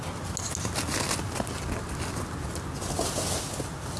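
A dog-training clicker giving two sharp clicks about a fifth of a second apart, about half a second in, marking the dog's successful run through the agility weave poles.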